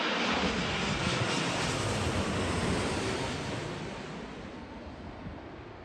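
Boeing 787 Dreamliner passing low overhead on final approach with its landing gear down: a loud rush of jet-engine and airframe noise. It is loudest in the first three seconds, then fades steadily as the aircraft moves away.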